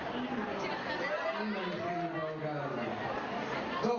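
Several people talking at once, a babble of overlapping voices in a large room.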